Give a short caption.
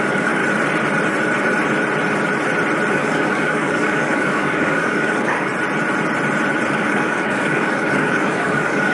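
Steady drone of a car ferry's engines under way, with an unchanging high whine running through it.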